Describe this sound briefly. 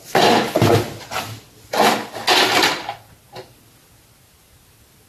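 Sodium acetate powder poured from a plastic jug into a plastic container on a kitchen scale, in about five short bursts of pouring and scraping with pauses between.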